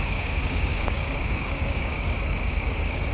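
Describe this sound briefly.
Steady chorus of insects making a continuous high-pitched shrill.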